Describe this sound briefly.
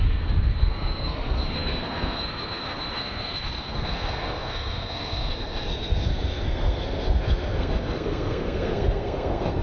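Boeing 727's three JT8D turbofan engines passing on landing approach.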